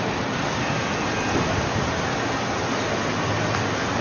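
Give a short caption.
Steady outdoor city hiss of distant traffic.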